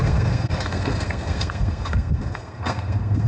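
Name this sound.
vehicle engine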